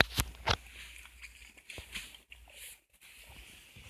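Handling noise: three sharp clicks or knocks in the first second, then faint scattered taps and rustling as the camera and nearby objects are moved about.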